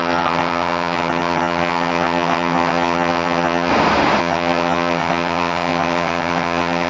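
Scania K230UB Omnilink single-deck bus heard from inside the saloon while cruising at speed: the 9-litre five-cylinder diesel runs steadily under road and tyre noise, with a steady whine on top. A short wavering tone sounds right at the start.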